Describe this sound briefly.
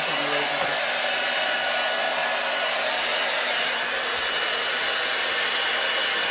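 Handheld hair dryer blowing steadily.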